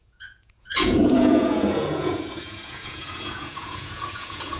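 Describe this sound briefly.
A few brief faint squeaks and clicks.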